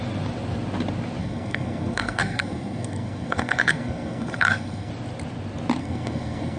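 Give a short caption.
Ice cube clicking and cracking against teeth as it is bitten and sucked.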